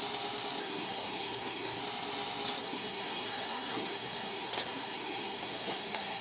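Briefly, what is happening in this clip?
Pneumatic staple gun firing staples into the black underside cloth of an upholstered sofa frame: a few single sharp snaps.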